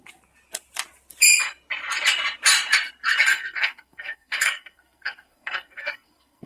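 Chrome wall plate being twisted off by hand from the end of a shower curtain rail: a metallic clink about a second in, then a run of short squeaks and scrapes of metal turning on metal.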